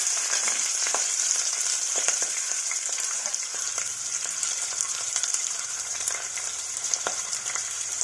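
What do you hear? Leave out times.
Green chillies and onion sizzling in hot oil with a tempering of cumin and mustard seeds: a steady hiss with scattered small pops and crackles, slowly getting quieter.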